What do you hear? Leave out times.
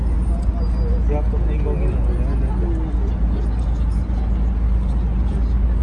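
Outdoor city ambience: a steady low rumble of street noise.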